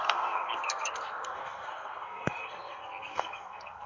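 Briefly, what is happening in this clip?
Small songbirds chirping and warbling in short phrases over a steady rushing background noise that slowly fades, with a few sharp clicks.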